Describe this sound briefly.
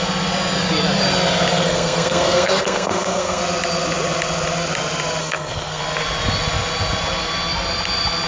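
Quadcopter drone's propellers whining steadily in flight, the pitch wavering as it manoeuvres. Sharp clicks come now and then.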